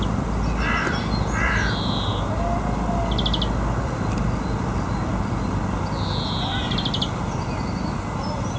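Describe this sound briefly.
Birds calling.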